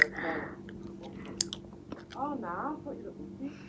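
A girl sucking and licking an ice lolly: soft wet mouth clicks and slurps, with a short murmur of her voice a little past halfway.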